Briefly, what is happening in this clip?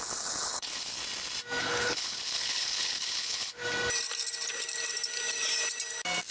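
Fronius TransSteel 2200 MIG welder, running .030-inch solid wire under C25 gas, welding a steel plate to a steel pipe.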